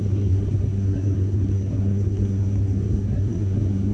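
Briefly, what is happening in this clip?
Cabin noise of an ATR 72-600 turboprop in cruise flight, heard inside the cabin beside the propeller: its Pratt & Whitney PW127M engines and propellers make a steady, even low drone, with a faint steady high whine above it.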